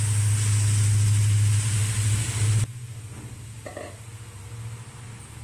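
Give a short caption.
Grated carrot sizzling in hot ghee in a metal kadhai, with sharp clinks of a metal slotted spoon stirring against the pan.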